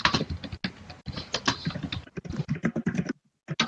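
Computer keyboard typing: rapid, irregular key clicks, with a brief pause near the end.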